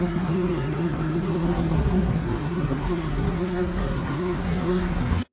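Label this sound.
machine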